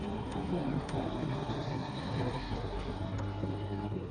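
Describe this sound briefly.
Caterpillar 3406B diesel in a Peterbilt 362 cabover, heard from inside the cab, running at low speed as the truck creeps and turns.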